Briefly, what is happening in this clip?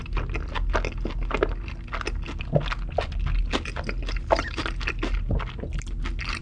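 Close-miked chewing and crunching of sauced Korean fried chicken (yangnyeom chicken), with dense wet crackles.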